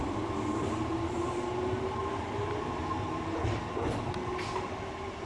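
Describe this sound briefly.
Kintetsu electric train pulling away and receding down the line: a steady rumble with the motor whine slowly rising in pitch as it picks up speed.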